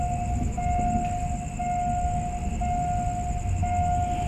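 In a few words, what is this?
crossing bell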